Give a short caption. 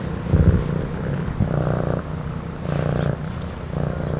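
Domestic cat purring: a low rumble swelling and easing again in repeated breaths.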